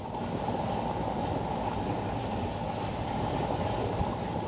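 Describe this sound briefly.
Steady rumbling hiss of a reef aquarium's circulating water and pumps, full of fine bubbles.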